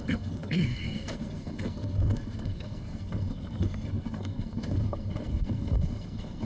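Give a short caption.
Walking along a concrete sidewalk with a stroller: footsteps and rolling wheels, a low rumble with irregular clicks and knocks.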